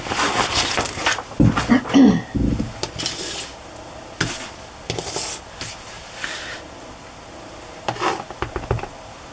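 Tabletop crafting handling noises: a large glossy sheet sliding and rustling as it is pulled off a cutting mat, two dull thumps a little after a second in, then scattered light clicks and taps as a clear acrylic stamp block and other stamping tools are picked up and set down.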